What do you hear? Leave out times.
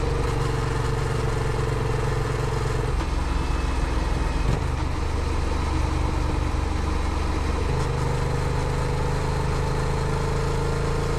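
Yamaha FZ-07's parallel-twin engine running under way.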